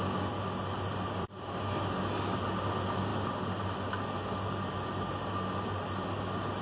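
Steady low hum and hiss of background room noise, cutting out for an instant about a second in.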